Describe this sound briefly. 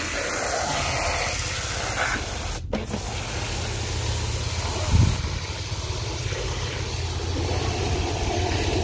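Fine jet of water spraying and splashing onto muddy plastic toy figures.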